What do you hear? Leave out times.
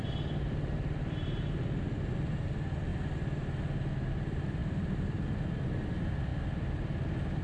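Bristol 250 Classic motorcycle engine running steadily at idle in slow traffic, with surrounding road traffic noise.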